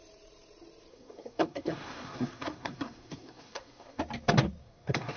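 Plastic cistern lid and parts being handled and fitted back onto a toilet cistern: a run of clicks and rattles, ending in a louder clunk about four and a half seconds in as the lid is set down.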